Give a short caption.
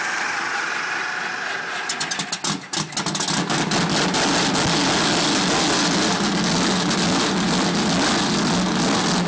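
Go-kart engine running loud and steady.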